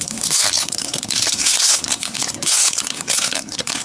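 Foil trading-card pack wrapper being torn open and crinkled by hand: a dense run of irregular crackles and rips.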